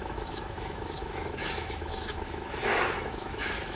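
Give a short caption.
Russet sparrow chirping at its nest hole.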